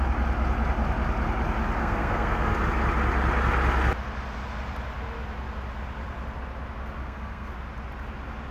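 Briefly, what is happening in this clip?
Pakistan Railways ZCU-30 diesel-electric locomotive idling at a standstill: a steady low rumble with a fast, even pulse and a hiss above it. It grows gradually louder.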